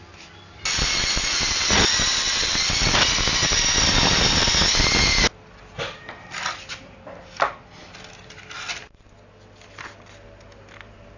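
Handheld circular saw cutting through a plywood sheet for about four and a half seconds, starting and cutting off abruptly. Afterwards come a few light knocks and clicks as the boards are handled.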